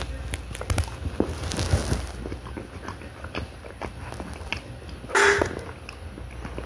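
A person chewing a square of Warheads sour chocolate close to the phone's microphone: soft bites and small wet mouth clicks, with one louder short noise about five seconds in.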